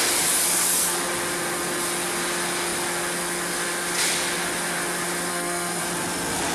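Loud, steady machinery noise of a forging workshop: a continuous hum with hiss, with no distinct hammer or press blows standing out.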